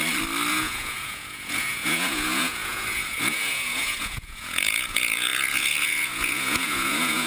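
Motocross bike engine heard from on the bike, revving up and falling back again and again as the rider accelerates and shifts along the dirt track. The pitch is held high for the last couple of seconds, then drops away suddenly near the end. Steady wind rush runs over it.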